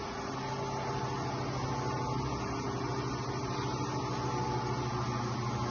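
Optimum UF 100 universal milling machine running without cutting: a steady electric-motor hum with a faint whine, growing slightly louder.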